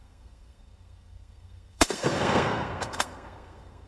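A single shot from a Mauser bolt-action rifle firing steel-case 8mm Mauser ammunition, about two seconds in, with a long echo rolling away. About a second later come a few sharp metallic clicks as the bolt is worked.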